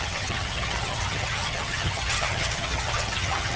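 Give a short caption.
Aquarium filter water trickling steadily over a low hum.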